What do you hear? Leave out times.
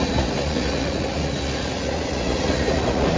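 Freight train of boxcars and covered hoppers rolling past close by: a steady rumble with repeated wheel clicks, swelling and easing slightly as the cars go by.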